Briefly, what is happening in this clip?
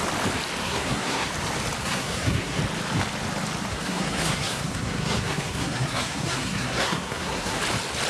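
Wind-driven waves splashing and lapping in a steady wash, with gusting wind buffeting the microphone.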